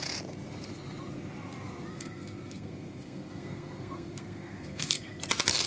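Metal parts of a freeline skate being handled during assembly: a brief scraping rustle at the start, then a cluster of sharp metallic clicks and rattles about four and a half to five and a half seconds in as the skate's plate and hinge are moved.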